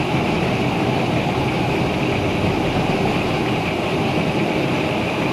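Thick semur sauce with jengkol beans simmering in a wok, a steady, dense bubbling and crackling.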